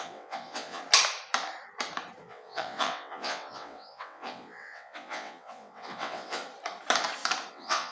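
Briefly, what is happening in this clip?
Irregular metallic clicks and taps of a hand tool working the nuts that hold a motorcycle speedometer to its bracket.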